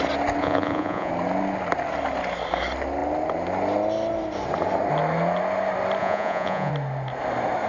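Lada Niva engine revving up and down as the 4x4 pushes through deep mud, its pitch rising and falling several times and settling lower near the end.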